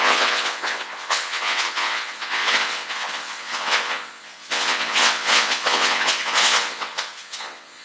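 Paper takeout bags and food packaging rustling and crinkling as takeout food is unpacked, with a brief louder noise near the end.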